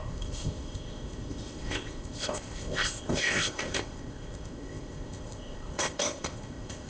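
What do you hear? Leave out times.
Steel spoon scraping around a frying pan and knocking against a steel plate while scooping out a thick, sticky cooked mixture: irregular scrapes and clinks.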